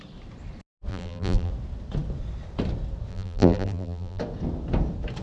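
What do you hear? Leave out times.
Footsteps on a corrugated sheet-metal roof: a series of dull thumps and rattles from the panels underfoot.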